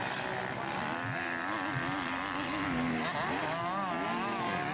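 Motocross dirt bike engines revving up and down on the track, the pitch rising and falling as the riders work the throttle. In the second half more than one engine is heard, their pitches crossing in quick swells.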